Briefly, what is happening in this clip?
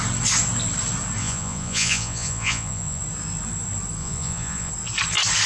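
Insects droning in one steady high tone. A few short sharp clicks cut across it.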